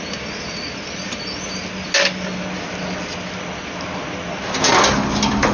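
A steel pick clicking and scraping on the retaining ring in the ram saddle of a 1949 Blackhawk bottle jack. A sharp metallic snap a little over one and a half seconds in comes as the ring springs free, and a short clatter of handled metal parts follows near the end.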